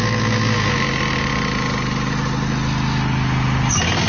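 Simplicity Courier zero-turn mower engine running steadily while being tried out after a blade-spindle replacement. About four seconds in, the engine sound dips and glides down in pitch.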